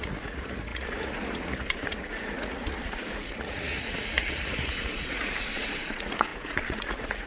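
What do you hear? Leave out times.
Trek Top Fuel mountain bike ridden along dirt singletrack: tyres rolling over the trail with many sharp rattling clicks from the bike over roots and rocks, and wind rushing over the microphone in several surges as speed picks up.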